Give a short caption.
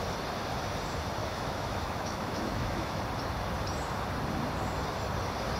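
Pyroland Giga Smoke 300 white smoke flare burning with a steady hiss.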